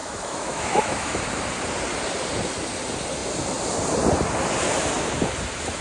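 Small sea waves breaking and washing up a sand beach, the surf swelling to its loudest about four seconds in, with wind buffeting the microphone.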